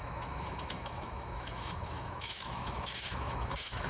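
Hand ratchet clicking in three short bursts in the second half, the back-strokes of the ratchet while snugging the stator cover bolts hand-tight.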